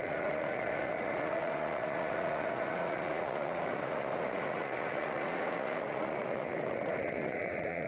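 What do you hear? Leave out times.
Toyota Corolla Levin race car's engine running hard under racing, heard from an onboard camera with heavy wind and road noise over it; the engine note slowly rises and falls as the car accelerates and eases through the corners.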